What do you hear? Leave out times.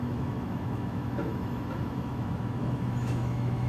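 Singapore MRT train running, heard from inside the carriage: a steady rumble of running noise with a constant low hum.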